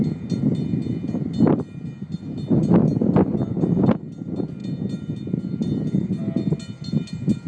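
Railroad grade-crossing bells ringing in repeated strikes as the crossing gates lower, over a low rumble, with a few louder swells between about one and a half and three and a half seconds in.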